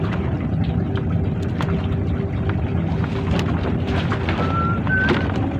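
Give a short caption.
A motor running with a steady low drone, with wind on the microphone and light clicks from handling fishing tackle.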